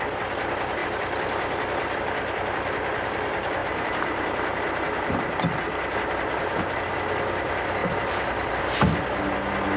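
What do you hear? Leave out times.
Steady outdoor rumble with a few short knocks as a man climbs into a red semi-truck's cab.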